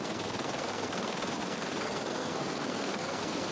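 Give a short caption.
Rotor and turbine noise of an MV-22 Osprey tiltrotor turning its proprotors on deck together with a large helicopter lifting off and hovering close by: a loud, steady whir with rapid blade chop.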